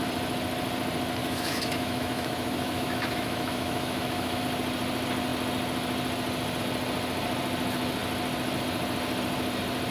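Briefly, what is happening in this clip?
A motor running steadily with a constant, unchanging hum.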